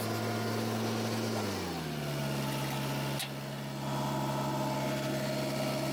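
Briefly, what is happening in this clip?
New Holland LX985 skid steer's diesel engine running steadily at high throttle with a whine above the engine note.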